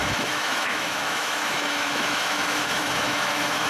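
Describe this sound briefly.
Caterpillar 312C excavator's diesel engine running steadily while it digs and loads soil into a dump truck, with a few short knocks along the way.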